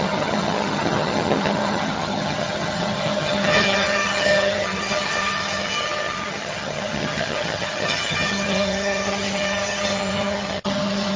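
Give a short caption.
CNC double-end tenoning machine running with a steady hum while its cutter heads machine round tenons on the ends of curved wooden chair back supports.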